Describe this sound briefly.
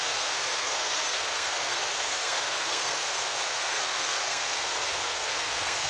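Steady, loud rushing and churning of muddy floodwater surging down a canal swollen by heavy rain.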